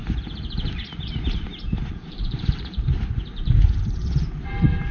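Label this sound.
church bell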